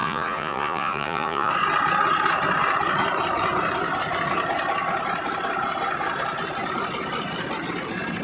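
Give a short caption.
Tractor engine running steadily, driving a canal water pump through its PTO shaft.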